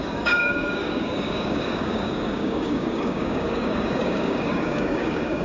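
A tram passing close by, running with a steady rolling noise and a faint high whine. About half a second in comes a single sharp metallic ring, the loudest moment.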